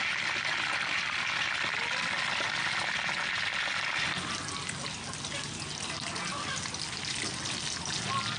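Batter-coated blue crab pieces deep-frying in a wok of hot oil. A loud, dense sizzle drops about four seconds in to a quieter bubbling crackle with scattered pops.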